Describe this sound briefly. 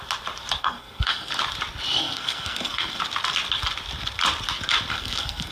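Wrapping paper and tissue paper rustling and crinkling as presents are handled, with irregular sharp clicks and taps from toys and packaging.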